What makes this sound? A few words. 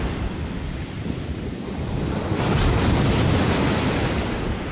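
ocean waves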